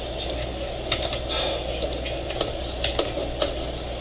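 Irregular light clicking of a computer keyboard and mouse as a block of code is selected, cut and pasted, over a steady low room hum.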